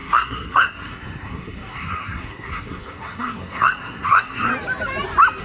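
A small dog barking, short sharp yaps that come in pairs three times, over faint chatter of people nearby.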